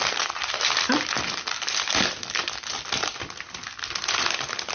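Plastic packaging of a diamond painting kit crinkling and rustling as it is handled and opened by hand, in a rapid, irregular crackle.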